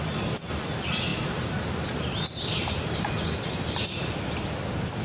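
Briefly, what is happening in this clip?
Birdsong in summer woods.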